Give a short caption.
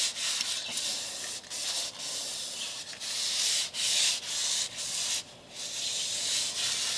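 Sandpaper rubbed back and forth by hand over a two-part polyurethane topcoat on a fiberglass boat hull, in repeated strokes with a couple of short breaks. The paint is being sanded smooth to take down pebbly bumps in the coat.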